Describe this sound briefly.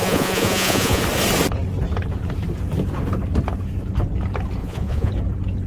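A small fishing boat running fast under its 200 hp outboard: loud rushing wind on the microphone and water hissing past the hull.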